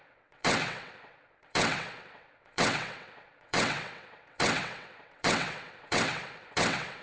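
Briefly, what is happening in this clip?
A series of single gunshots, each with a long echoing tail.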